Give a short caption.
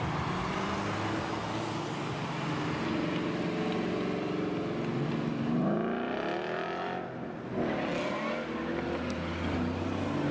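Performance car engines, a Ford Mustang and a Chevrolet Corvette among them, revving and accelerating past one after another, the pitch climbing and dropping through the gears.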